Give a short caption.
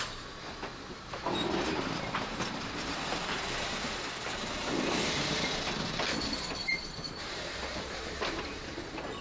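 Passenger train cars rolling past, their wheels clicking irregularly over the rail joints with a steady low rumble and a few short wheel squeals.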